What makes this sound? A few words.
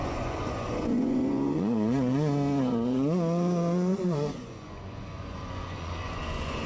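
motorcycle engine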